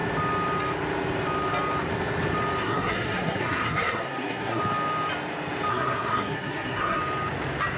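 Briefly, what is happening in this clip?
Heavy construction machinery running steadily.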